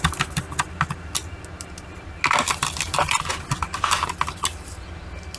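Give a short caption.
Hands fitting an Acer Nitro 5 laptop's plastic back cover: scattered sharp clicks and snaps of plastic, with stretches of scraping and rattling handling between them.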